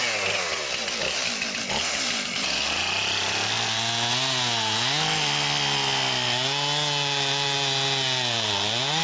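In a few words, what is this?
chainsaw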